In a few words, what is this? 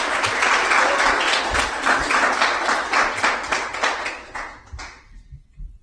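applause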